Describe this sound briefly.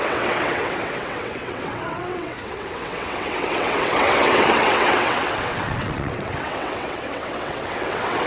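Small waves breaking and washing up a pebble shore.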